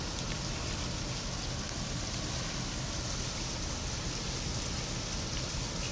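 Steady rushing noise of harbour water and wind, with a low rumble underneath and a faint click about one and a half seconds in.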